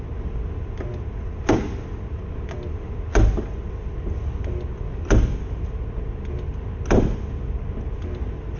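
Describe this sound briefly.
Spot puller (stud-welder dent puller) working a dent in a car door panel.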